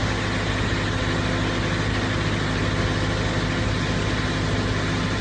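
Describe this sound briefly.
Vacuum sewage tanker truck running steadily while its engine-driven vacuum pump sucks out a grease separator through its hoses: a constant low hum with hiss on top.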